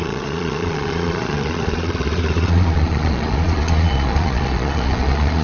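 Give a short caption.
Amphibious boat's engine running.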